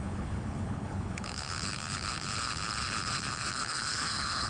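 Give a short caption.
Casting reel with its line clicker engaged, buzzing in spells as a hooked blue catfish pulls line and the angler reels.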